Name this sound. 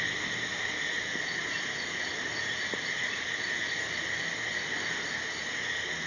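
insects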